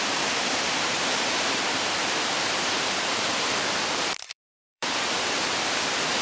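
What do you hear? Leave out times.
Waterfall and the stream cascading over rocks below it: a loud, steady rush of falling water.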